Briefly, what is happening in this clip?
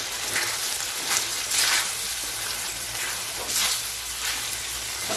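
Diced mutton frying in sheep's tail fat in a wide steel pan: a steady sizzle.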